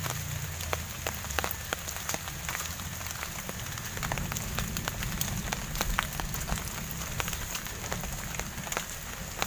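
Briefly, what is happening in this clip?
Rain falling steadily, with many small drop ticks pattering on leaves and ground.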